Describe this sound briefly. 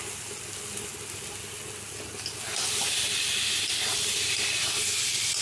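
Chunks of potato, green banana and boiled egg being stirred with a metal spatula through hot spiced oil in a steel wok.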